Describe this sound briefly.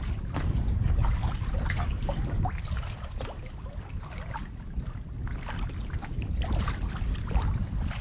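Kayak paddle strokes, with water splashing and dripping off the blades as the boat moves along.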